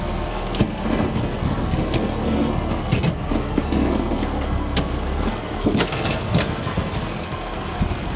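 Farm tractor engine running at idle, with a handful of sharp knocks and clanks over it.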